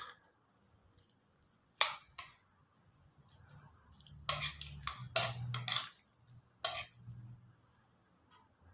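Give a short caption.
Metal spoon clicking and scraping against a ceramic plate while rice and curry are mixed: scattered sharp clinks.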